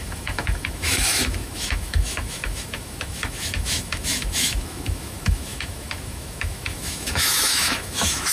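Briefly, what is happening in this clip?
Gel pen tip tapping dots onto black paper: faint, quick, irregular light ticks.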